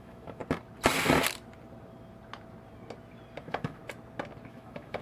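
Ryobi cordless drill/driver running in one short burst of about half a second, about half a second in, backing out a Phillips screw. Scattered light clicks and taps follow.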